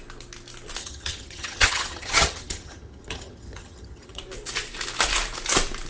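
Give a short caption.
Plastic wrap and foil wrappers of 2019-20 Panini Prizm basketball card packs crinkling and tearing in irregular bursts as the box is unwrapped and the packs are ripped open.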